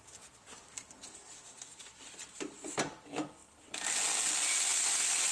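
Metal engine parts being handled, with scattered small knocks and clicks, then a cordless power tool running steadily for about two seconds near the end.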